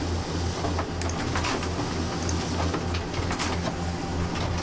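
A low mechanical hum that pulses evenly a few times a second, with light scattered clicks over it.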